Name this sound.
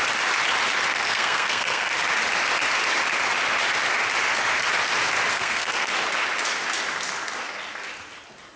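applause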